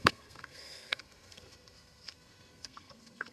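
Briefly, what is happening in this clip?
Hammer tapping a wood chisel into a hardwood joint held in a steel vise.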